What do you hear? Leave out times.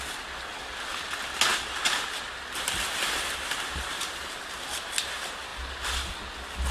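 Footsteps crunching and rustling through dry leaf litter and brush, in irregular bursts over a steady hiss.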